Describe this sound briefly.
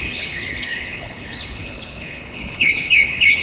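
Small birds chirping and calling, often in quick runs of several short notes, on and off throughout, with faint low thumps underneath.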